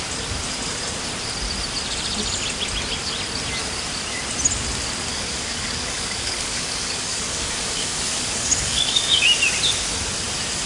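Open-air countryside ambience: a faint steady high insect hum with a low rumble underneath, and a few small bird chirps, clearest near the end.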